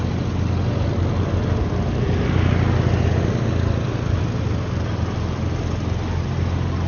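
Fishing boat engine running at low speed, a steady low drone, swelling louder for about a second around two seconds in.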